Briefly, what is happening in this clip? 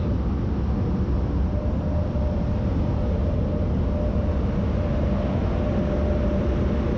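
EP1M electric locomotive and its passenger coaches rolling slowly past as the train arrives into the station: a loud, steady rumble of wheels on rail.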